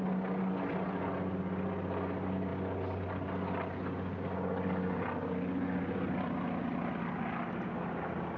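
Twin-engine piston propeller plane flying past with a steady engine drone; its pitch shifts a little about halfway through.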